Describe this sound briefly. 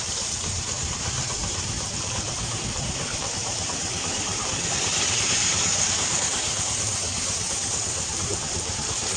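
Motorcycle engine running steadily at low speed as its tyres push through standing floodwater.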